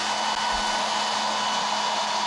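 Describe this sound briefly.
Handheld hair dryer running steadily: an even rush of air over a steady low hum.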